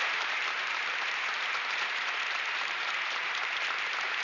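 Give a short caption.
A large audience applauding.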